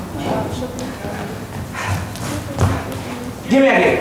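Actors' voices speaking on a theatre stage, with a low thud around the middle and a loud voiced call near the end.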